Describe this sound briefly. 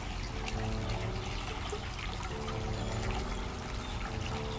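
Small creek trickling over mossy rocks, a faint, steady running-water sound.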